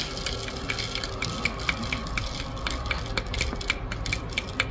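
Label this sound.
container tapping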